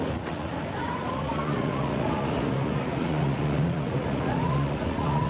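Swinging ship ride in full swing: a steady low hum and rushing noise as the ship sweeps back and forth, with riders letting out long, wavering yells, one about half a second in and another near the end.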